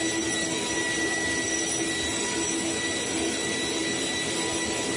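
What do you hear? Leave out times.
Router spindle on a RUK flatbed cutting machine running at speed and routing a groove in a sheet of board during a test cut. It makes a steady whine over a rushing noise, unchanging throughout.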